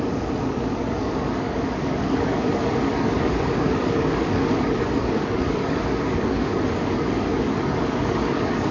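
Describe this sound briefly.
Automatic car wash's overhead air-dryer blowers running: a steady rush of air with a hum under it.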